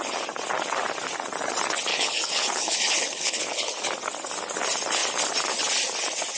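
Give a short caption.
Snowboard base and edges hissing and scraping over firm groomed snow through a run of turns, with wind rushing across the microphone. The scraping rises and falls in loudness.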